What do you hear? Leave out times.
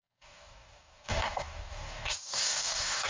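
Sealed plastic snack packets filled with jelly popping and crackling as a car tyre rolls over them.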